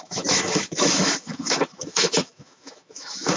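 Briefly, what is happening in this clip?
Packaging and cardboard being handled and rummaged through, in irregular rustling and scraping spells.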